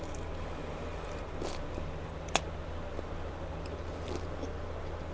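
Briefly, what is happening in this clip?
Close-up mukbang eating of a hard-shell taco: bites and crunches of the crisp shell.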